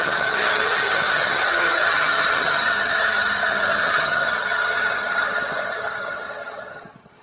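Table saw running with a loud whirring hiss, its pitch sliding down as it winds down, fading out about seven seconds in as the blade coasts to a stop.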